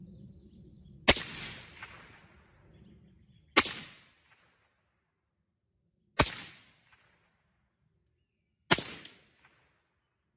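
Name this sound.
rifle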